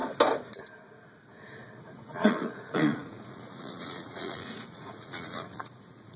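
A person coughing twice, short and sharp, about half a second apart near the middle, with a few soft knocks and clicks around them.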